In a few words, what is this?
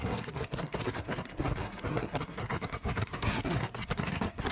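train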